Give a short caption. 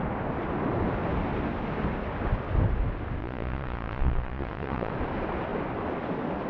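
Whitewater rapids of a river rushing steadily.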